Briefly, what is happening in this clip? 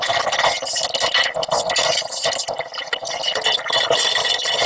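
White PP-R plastic water pipes and fittings knocking, clicking and scraping against each other as they are handled, in short irregular clicks.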